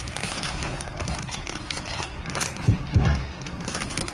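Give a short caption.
Bubble wrap and plastic packaging film crinkling and crackling as hands handle an iPad over it.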